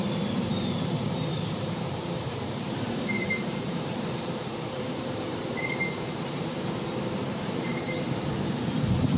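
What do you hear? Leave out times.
Outdoor summer ambience: a steady high hum of insects with short bird chirps now and then. A few low thumps.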